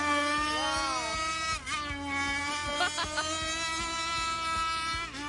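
Remote-control speedboat motor running flat out, a steady high-pitched whine that dips briefly in pitch as the throttle eases, about two seconds in and again near the end.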